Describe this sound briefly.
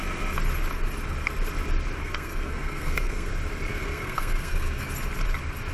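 Small single-cylinder enduro motorcycle ridden over a rough dirt forest track, its engine running under load with heavy wind buffeting on a helmet-mounted microphone and scattered clattering knocks from bumps.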